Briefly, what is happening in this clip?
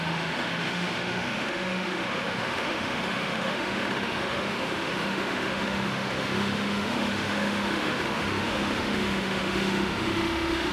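Minneapolis Moline pulling tractor's engine running hard under load as it drags a weight-transfer sled.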